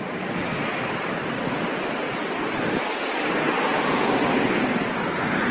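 Steady rushing wind noise, swelling a little about four seconds in.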